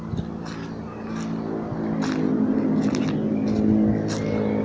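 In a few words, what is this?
engine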